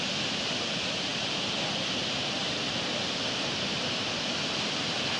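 Surf breaking on a sandy beach: a steady, unbroken rushing noise.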